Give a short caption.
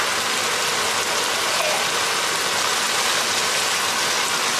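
Ground beef, onion, tomato and herbs sizzling steadily in oil in a frying pan, with a few light clicks as a wooden spoon stirs them.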